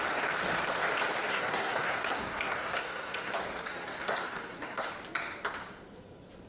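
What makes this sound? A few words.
applause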